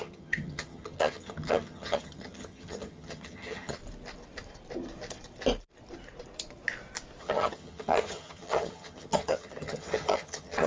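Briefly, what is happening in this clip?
A person eating noodles: cutlery clinking against a plate, with chewing, heard as irregular short clicks.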